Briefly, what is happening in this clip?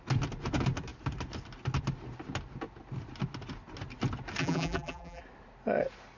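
Irregular plastic clicks, taps and light rattles of a 2010 Mercedes GL450's center-console trim piece being worked into its guides by hand.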